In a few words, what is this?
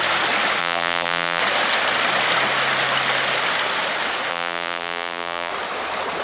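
river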